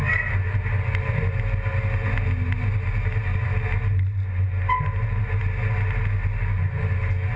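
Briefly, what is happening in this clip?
An engine running steadily: a loud, unchanging low drone.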